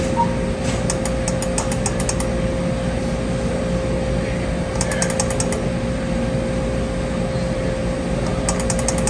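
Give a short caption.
Skill-game machine running its bonus spins.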